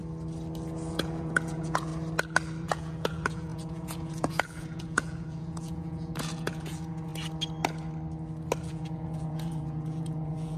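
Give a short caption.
Pickleball paddle striking balls and balls bouncing on the hard court: a dozen or more short sharp pops at irregular intervals.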